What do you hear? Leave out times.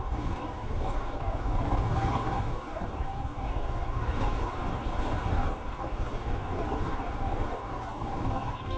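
Royal Enfield Himalayan's 411 cc single-cylinder engine running on the move under a steady low rumble of wind.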